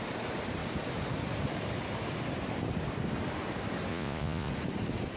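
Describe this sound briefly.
A waterfall's water rushing and splashing down a broad cascade of rock steps into a river, a loud, steady, unbroken noise.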